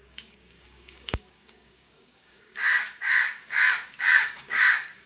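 A crow cawing five times in a quick, even series, about two caws a second, starting about three seconds in. A single sharp knock comes earlier, about one and a half seconds in.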